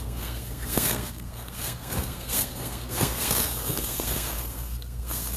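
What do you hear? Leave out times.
Irregular rustling and small handling clicks over a steady low hum.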